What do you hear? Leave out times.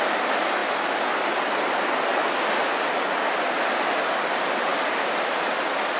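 Ocean surf on a rocky coast: a steady, even wash of waves with only gentle swells in level and no distinct crashes.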